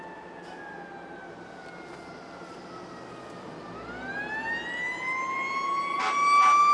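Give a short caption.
Fire truck siren wailing as it approaches.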